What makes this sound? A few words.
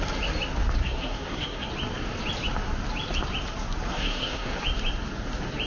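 bird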